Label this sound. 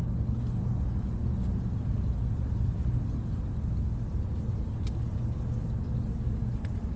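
scissors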